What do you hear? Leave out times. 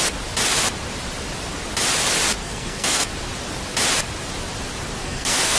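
Analogue television static.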